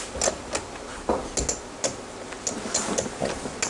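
Poker chips clicking together as a player handles them at the table: a scatter of light, irregular clicks.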